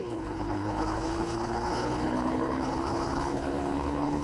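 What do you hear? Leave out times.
Motorcycle engine heard from the rider's seat, pulling hard.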